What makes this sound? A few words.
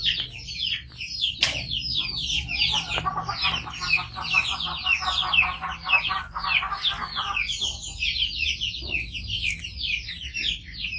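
bird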